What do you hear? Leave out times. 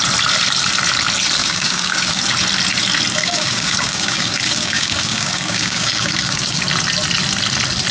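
Whole sea fish frying in hot soybean oil in a wide aluminium wok: steady sizzling with dense crackling pops.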